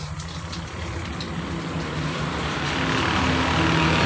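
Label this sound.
vehicle engine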